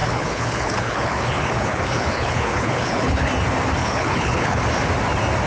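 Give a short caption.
Outdoor ambience: a steady low hum and hiss.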